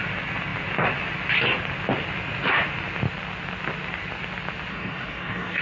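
Hiss and low hum of an old film soundtrack, with a few scattered clicks and short rustles.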